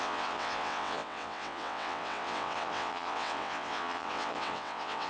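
Hooves of two harness horses trotting on a tarmac road, a rapid, uneven clatter of hoofbeats, with sulky wheels and the steady noise of the following traffic underneath.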